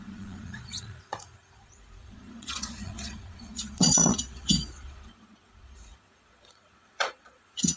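Spray-gun accessories being handled and set down during unboxing: low rubbing and rustling, then a few sharp clinks of hard parts about halfway through, and two short clicks near the end.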